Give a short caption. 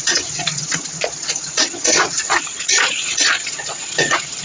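Mashed boiled potatoes frying in hot desi ghee in a kadhai, sizzling, while a slotted spatula stirs them with frequent irregular scrapes and taps against the pan. This is the potatoes being roasted in the ghee.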